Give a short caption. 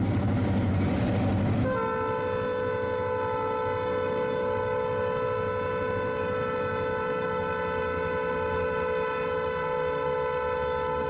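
Diesel locomotive horn of Grand Trunk Western 5846 blowing for a grade crossing: a multi-note chord in separate blasts, long, short, long.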